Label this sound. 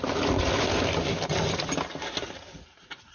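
cardboard packing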